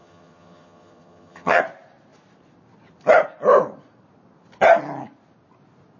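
Scottish terrier puppy barking four times: one bark, then a quick pair, then one more.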